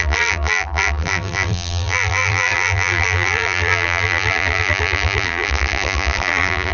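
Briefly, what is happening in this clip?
Duck call blown at circling mallards.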